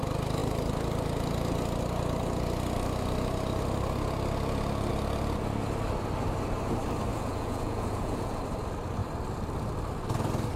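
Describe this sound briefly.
Go-kart engine running hard and steady, heard from the driver's seat as the kart laps a wet track.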